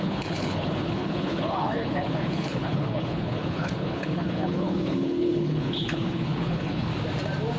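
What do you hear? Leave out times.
Arc welding thin sheet steel with a stick electrode: a steady crackle from the arc over a continuous low hum, with voices faint in the background.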